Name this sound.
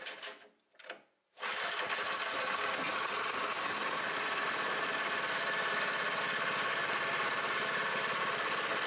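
small engine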